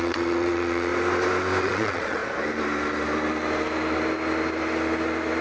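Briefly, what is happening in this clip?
Kawasaki ZX-12R's inline-four engine pulling through town traffic, heard from the rider's position with wind and road noise.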